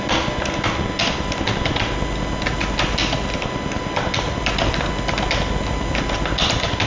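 Typing on a computer keyboard: quiet key clicks at an irregular pace.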